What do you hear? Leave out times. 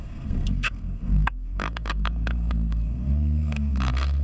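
Jet ski engine running hard.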